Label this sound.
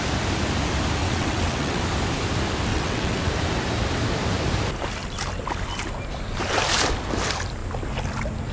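waterfall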